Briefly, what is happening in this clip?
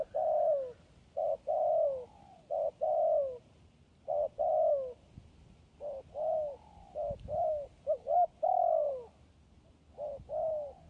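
Spotted dove cooing over and over.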